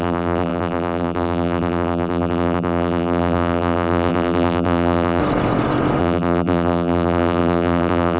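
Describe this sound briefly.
2007 Triumph America's 865cc parallel-twin engine running at a steady cruise, mixed with wind and road noise picked up by a helmet-mounted microphone.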